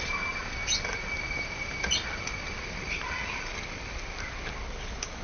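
Sharp snips of plastic cable-tie tails being cut off, one right at the start and another near the end, in near silence. A faint steady high-pitched tone and a few faint short chirps sit beneath them.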